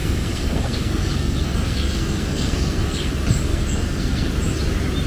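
Wild birds chirping outdoors: short, high, downward chirps repeating about two a second over a steady low background noise.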